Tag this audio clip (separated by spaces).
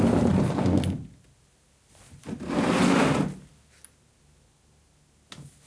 chair metal steel wood